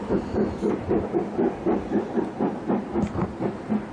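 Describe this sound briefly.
Steam locomotive working a train, its exhaust beats coming in a quick, regular rhythm and growing steadily louder as it approaches.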